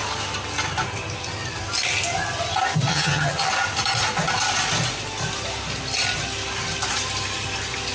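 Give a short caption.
A utensil stirring food in a pan, scraping and clinking repeatedly against it, while the food sizzles as it fries.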